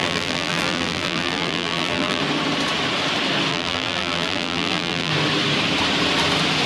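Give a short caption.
Electric model trains running on a model railway layout.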